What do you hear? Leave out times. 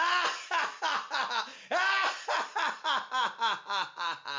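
A man laughing loudly and at length.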